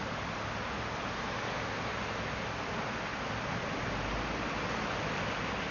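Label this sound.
noise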